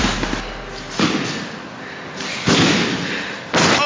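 Feet landing on a trampoline bed as a gymnast bounces: three heavy thuds a second or so apart, the last, near the end, the loudest.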